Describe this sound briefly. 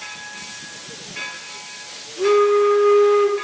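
Steam hissing from a 4-4-0 steam locomotive.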